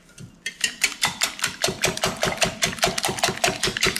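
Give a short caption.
Wire whisk beating eggs and milk in a glass bowl.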